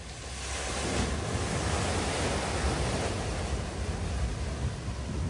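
Floodwater surging and splashing as a vehicle ploughs through a flooded ford. The rush swells about half a second in and eases off near the end.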